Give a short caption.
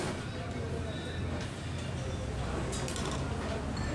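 Metal serving spoons and tongs clinking and scraping against stainless steel buffet trays and a plate as a dish is served, with scattered sharp clinks over a steady low hum.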